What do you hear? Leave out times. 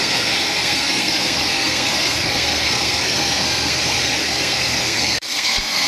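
Band sawmill running, its vertical band saw blade cutting along a teak log.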